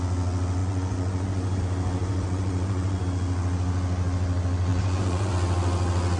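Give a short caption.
Airboat engine and air propeller running steadily under way: a loud, deep drone.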